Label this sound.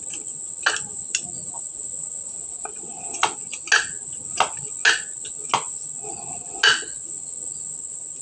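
wooden boards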